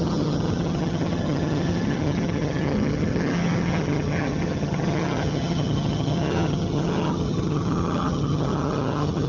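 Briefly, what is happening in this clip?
Small gasoline engine of a kids' go-kart running steadily.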